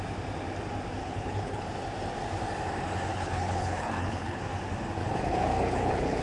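Road traffic: vehicle engines running steadily with tyre and road noise. About five seconds in, one engine grows louder.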